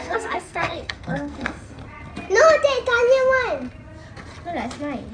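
Children's voices: short exclamations and talk, with one drawn-out vocal sound lasting about a second, about two and a half seconds in.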